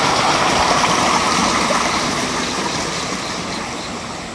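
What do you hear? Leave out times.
Steady rushing of flowing water, loud for most of the time.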